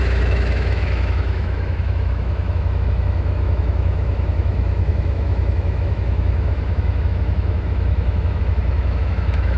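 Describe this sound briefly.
MAN 19.414 tractor unit's six-cylinder diesel engine idling steadily.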